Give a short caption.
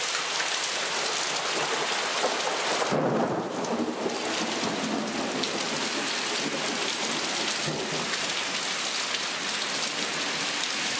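Heavy rain pouring steadily during a thunderstorm.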